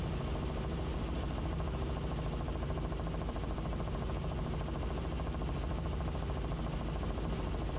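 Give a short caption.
Helicopter in flight: steady rotor and engine noise with a fast, even beat from the blades and a steady high whine.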